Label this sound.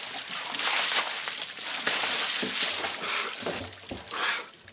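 pouring water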